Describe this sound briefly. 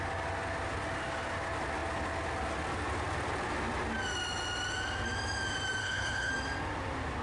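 A KiHa 187 Super Matsukaze diesel express pulling into the platform.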